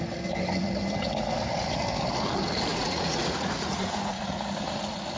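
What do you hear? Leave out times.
Small electric quad driving past on gravel.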